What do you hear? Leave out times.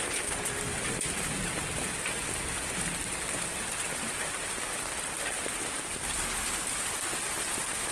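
Steady rain falling on leaves and ground, an even hiss, with a few louder close drips.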